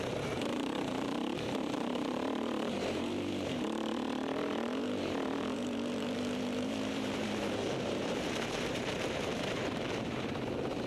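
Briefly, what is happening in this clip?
Dirt bike engine revving up and falling back over and over as it rides and changes gear, heard close up from a camera mounted on the bike.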